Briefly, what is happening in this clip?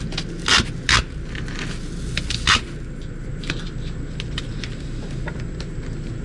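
Hands working against an RV's underbelly sheeting.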